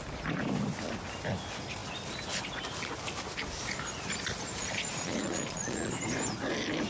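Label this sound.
puppy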